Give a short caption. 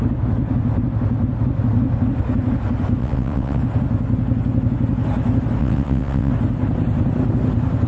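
Motorcycle engine running steadily at a low, even pitch, heard from the rider's position.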